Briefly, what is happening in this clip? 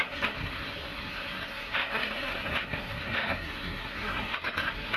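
Komatsu PC200 excavator's hydraulic rock breaker hammering rapidly on rock, over the excavator's running diesel engine.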